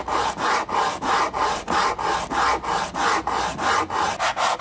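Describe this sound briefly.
A hardwood block with light inlay strips rubbed back and forth by hand on a sheet of coarse sandpaper.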